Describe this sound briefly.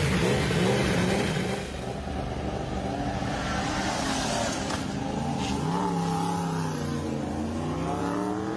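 Superbike racing motorcycle engines running, mostly at a steady idle.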